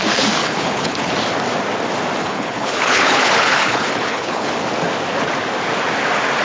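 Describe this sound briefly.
Sea washing at the shore, a steady hiss of water with several louder surges as waves come in and break.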